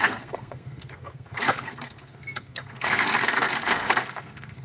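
Oil palm fruit bunches being pried off a wooden ox cart with a long pole, scraping over the cart boards and tumbling onto the gravel road. The crackling, rattling noise comes in three bursts: at the start, about one and a half seconds in, and a longer one from about three seconds in.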